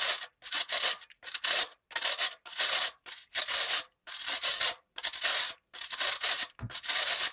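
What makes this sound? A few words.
grater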